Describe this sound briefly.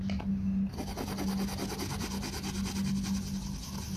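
Coloured pencil scratching on colouring-book paper in fast back-and-forth shading strokes, in runs broken by short pauses, with a few light taps. A steady low hum runs underneath.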